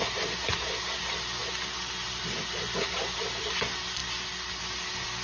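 Ground beef and chopped onion sizzling steadily in a stainless skillet, with a few sharp knife taps on a plastic cutting board, two of them close together near the four-second mark.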